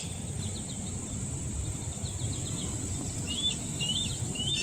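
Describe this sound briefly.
Outdoor ambience: scattered bird chirps and short trilled calls come and go over a steady high insect drone and a low rumble like wind or distant traffic.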